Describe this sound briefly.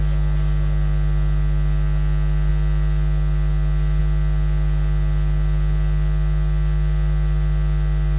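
Steady electrical mains hum on the audio line: an unchanging low drone with a stack of evenly spaced overtones.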